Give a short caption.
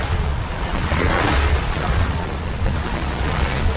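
Sea waves washing against a seawall.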